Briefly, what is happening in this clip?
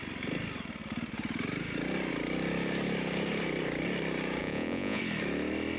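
Honda CRF300L's single-cylinder four-stroke engine running at low speed over rough, rocky ground, the note rising and falling with the throttle.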